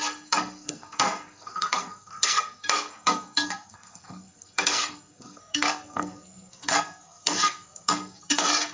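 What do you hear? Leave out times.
A steel spatula scrapes and clinks against an aluminium pan, stirring cashews, almonds and raisins as they fry in ghee.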